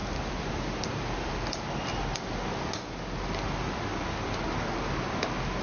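Lock pick working the pins of an ASSA pin-tumbler cylinder under a tension wrench: scattered small metallic clicks, with a quick cluster of sharper ones between about one and three seconds in.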